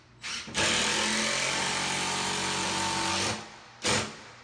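DeWalt cordless impact driver sinking a 4-inch screw into a wall stud. A short burst, then about three seconds of continuous hammering over a steady motor whine, then one more short burst about a second later.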